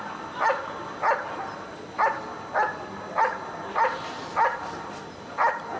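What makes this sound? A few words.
dog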